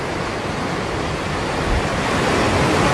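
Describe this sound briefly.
Sea waves breaking and washing up onto a sandy beach.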